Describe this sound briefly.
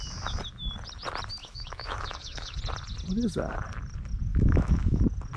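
Footsteps on a gravel hiking trail.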